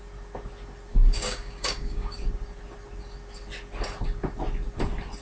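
A heavy thump about a second in, then scattered sharp clicks and knocks, over a faint steady hum.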